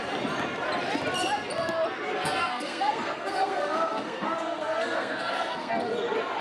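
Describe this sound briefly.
Basketball bouncing on a hardwood gym floor during play, with indistinct shouting voices of players and spectators echoing in the gym.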